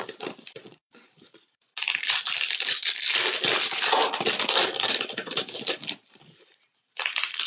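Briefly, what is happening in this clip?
Foil and plastic trading-card wrappers crinkling and tearing as they are opened and handled by hand, in four long stretches with short pauses between them.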